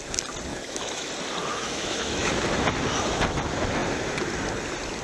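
Sea water splashing and sloshing around a kayak, with wind noise on the microphone. A single sharp knock just at the start.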